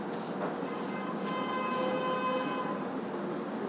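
A steady horn-like tone with several even overtones, starting about a second in and held for roughly two seconds before fading, over a constant background hiss.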